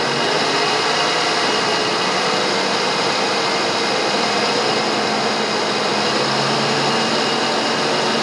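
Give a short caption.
Ford 4.2-litre V6 engine of a 2001 F-150 running, its revs raised gradually by opening the throttle plate by hand.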